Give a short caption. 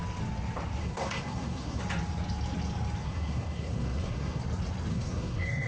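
Vigorous kitchen cooking noise.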